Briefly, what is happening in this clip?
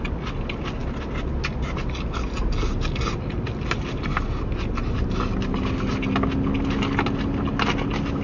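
Close-miked eating of a lettuce salad with croutons: irregular crunching and chewing, with a plastic fork clicking and scraping against a plastic takeout container.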